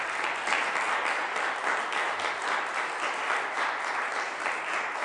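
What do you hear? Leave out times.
Audience applauding.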